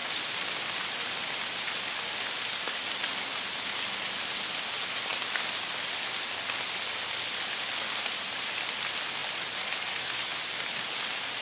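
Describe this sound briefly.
Steady rain falling on the forest canopy and leaf litter, an even hiss.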